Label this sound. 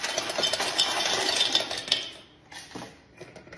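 kitchen containers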